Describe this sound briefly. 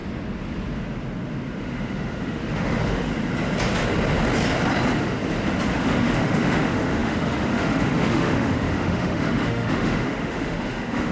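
New York City subway train running past at speed through an underground station.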